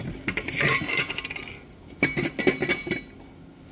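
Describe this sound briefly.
Broken pieces of the ceramic core rattling and clinking inside a removed catalytic converter as it is moved and shaken, in several short bursts. The rattle is the sign of the converter's core having separated and crumbled apart.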